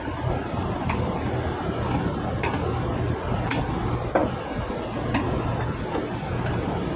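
Light metallic clicks and clinks of a hand clamp tool being worked at a scooter's tubeless front tyre, about six scattered through, over a steady low rumbling background noise.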